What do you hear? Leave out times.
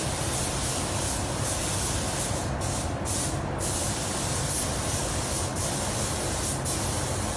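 Compressed-air paint spray gun hissing as it sprays paint onto a truck chassis. The hiss breaks off for a moment about a dozen times as the trigger is let go and pulled again, over a steady low rumble from the spray booth's ventilation.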